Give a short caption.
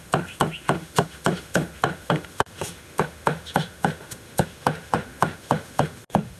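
Cleaver chopping garlic on a wooden chopping board. A few scattered single knocks come first.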